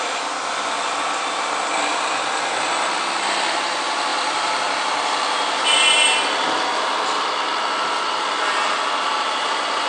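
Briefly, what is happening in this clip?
Radio-controlled model construction trucks running: a steady whir of small motors and gears, with whines that rise and fall in pitch as they work. A short beep sounds late on.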